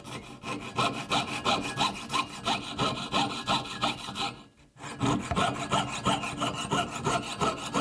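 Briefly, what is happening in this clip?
Jeweler's saw cutting through a silver back plate in quick, even strokes.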